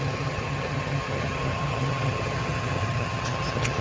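Steady whir of small electric fans with a low hum and a faint constant high tone underneath.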